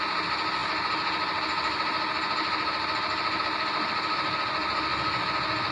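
Steady background hum and hiss of a room, with a few faint steady tones running through it and no separate strokes or knocks.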